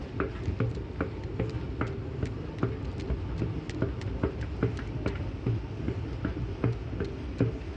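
Footsteps of several people walking on a moving walkway's metal treads, sharp irregular steps about two to three a second, over a low steady rumble.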